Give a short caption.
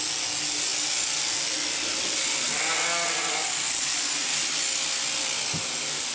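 Electric sheep-shearing handpiece, driven through an overhead down tube, running steadily with a high hiss as it cuts through the fleece.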